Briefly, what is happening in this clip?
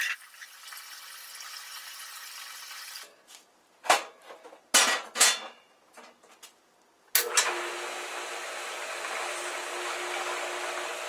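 Water from a garden hose running into the pool pump's strainer pot, a few knocks and clicks.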